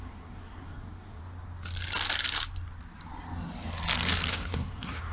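Crisps being crunched and a crisp packet crinkling close to the microphone, in two short loud bursts about two and four seconds in.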